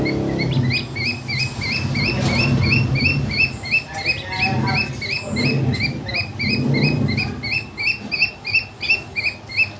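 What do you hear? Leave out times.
Ducklings peeping.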